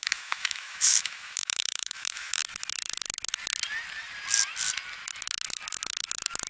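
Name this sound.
bow saw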